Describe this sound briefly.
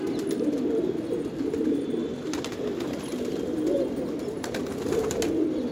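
A flock of domestic pigeons cooing together in a steady, overlapping chorus, with scattered wing flaps and a few brief high chirps.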